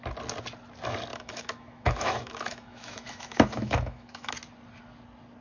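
Cardstock and patterned paper being handled and slid on a desktop: several short rustles and scrapes, with a sharp tap about three and a half seconds in. The handling stops about four and a half seconds in.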